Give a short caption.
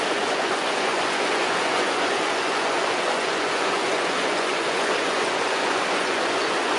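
Shallow river water flowing and rippling around branches and over a stone at the bank, a steady, even rushing.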